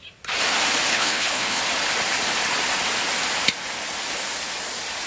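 Chopped garlic and chili paste sizzling in hot oil in a large wok: a loud, steady hiss that starts suddenly about half a second in. Just before four seconds there is a click, and the sizzle goes on slightly quieter.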